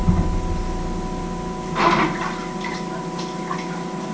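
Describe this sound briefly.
Washing up at a kitchen sink.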